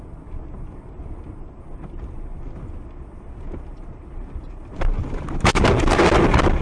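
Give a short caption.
Dashcam vehicle noise.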